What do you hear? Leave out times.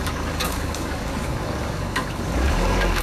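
Dodge Neon's four-cylinder engine running at low speed as the car creeps over a rough dirt trail.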